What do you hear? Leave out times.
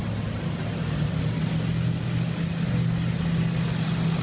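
Tanks' heavy diesel engines running steadily with a deep, loud drone as the armoured column drives by in a parade.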